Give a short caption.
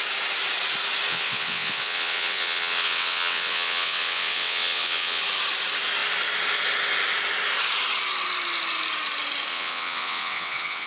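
Electric angle grinder with a red abrasive wheel stripping rust off a cast iron wood stove part.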